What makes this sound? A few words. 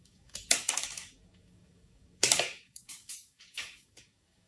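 clicks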